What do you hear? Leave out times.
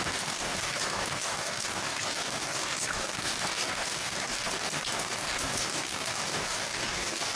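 Steady rain falling on a puddle: a constant even hiss dotted with many small, sharp drop splashes.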